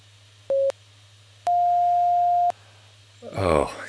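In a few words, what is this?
interval timer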